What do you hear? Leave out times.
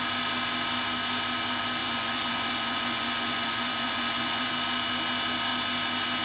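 3 hp three-phase induction motor running on a variable-frequency drive set at 50 Hz: a steady motor hum with several constant whining tones above it, unchanging throughout.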